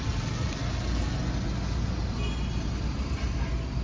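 The 2011 Hyundai Accent's engine idling steadily with the bonnet open: a low, even hum with no change in speed.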